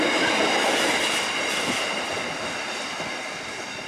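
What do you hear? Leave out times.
Loaded grain hopper wagons rolling past at close range, coasting downgrade.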